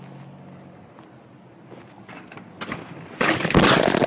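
Bicycle crash: the rider goes over the handlebars and he and the bike hit the asphalt. Light rattling builds into a loud clatter and scrape about three and a half seconds in.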